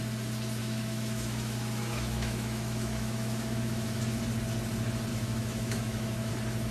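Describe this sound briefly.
Chopped onion, tomato and peppers cooking in a frying pan stirred with a spatula, over a steady low electrical hum.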